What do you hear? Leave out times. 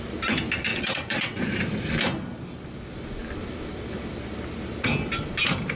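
Metal clinks and clanks of a disc ripper's hitch and safety chains being handled at a pickup's hitch.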